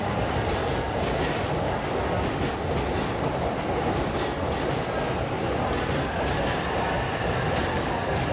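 E531-series commuter electric train rolling slowly in to stop, a steady rumble of wheels on rail with scattered light clicks from the wheels over the track. A faint, brief squeal about a second in.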